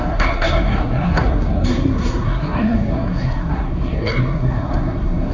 Taipei city, Taiwan - In the restaurant
Shilin District, Taipei City, Taiwan, November 2012